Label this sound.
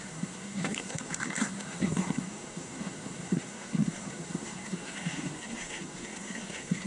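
handling noise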